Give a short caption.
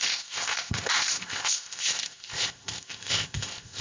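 Hands kneading, folding and stretching crunchy slime studded with small beads: dense crackling, popping and sticky tearing.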